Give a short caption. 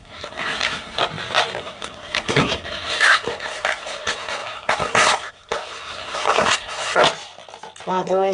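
Plastic shrink wrap being torn and peeled off a cardboard trading-card box, crinkling and crackling in irregular bursts, with handling of the box.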